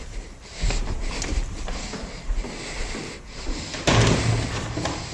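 Lift doors being worked: rumbling handling noise, then a loud door bang a little past three and a half seconds in, followed by a low hum. The lift is a 2008 Electra Vitoria passenger lift.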